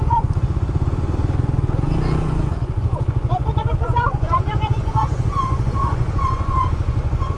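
Motorcycle engine running at low speed with a fast, even pulse as the bike rolls slowly, with people's voices around it.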